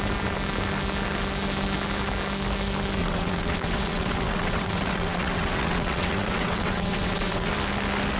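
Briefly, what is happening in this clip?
Small propeller aircraft carrying the camera, its engine and propeller droning steadily at one pitch with wind rushing over the microphone.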